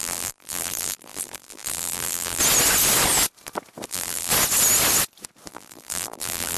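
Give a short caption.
Greenworks 40-volt cordless electric chainsaw cutting fallen tree limbs in many short stop-start bursts. The motor whines high while the chain bites the wood, and it stops dead between each burst.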